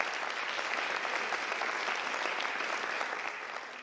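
Audience applauding steadily, a dense patter of many hands clapping, tailing off near the end.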